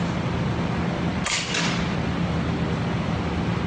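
A single sharp crack, followed about a third of a second later by a second, weaker crack, over a steady low hum.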